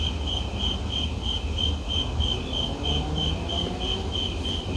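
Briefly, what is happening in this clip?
Crickets chirping in a steady, even pulse.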